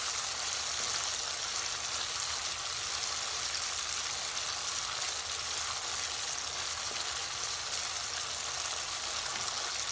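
Spice paste sizzling and bubbling in hot oil in a frying pan as it is sautéed and stirred with a spatula: a steady hiss with a low hum underneath.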